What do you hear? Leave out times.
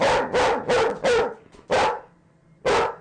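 A dog barking loudly in short sharp barks.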